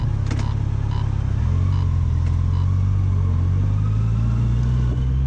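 Yamaha FJR1300's inline-four engine running steadily at low speed, a low hum with a small step in pitch a little under one and a half seconds in.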